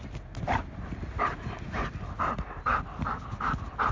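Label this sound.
dog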